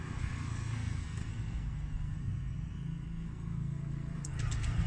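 Honda Vario scooter's single-cylinder engine running with an even low pulse, a few clicks about four seconds in, then running louder from about four and a half seconds in. It runs on a newly replaced fuel pump.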